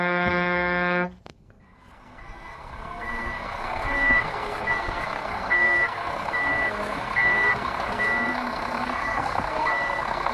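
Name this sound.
truck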